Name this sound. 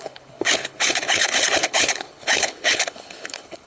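airsoft gun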